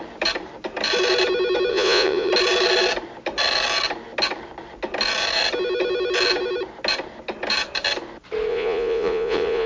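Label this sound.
telephone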